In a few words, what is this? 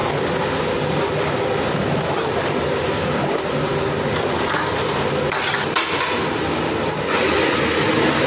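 cooking pot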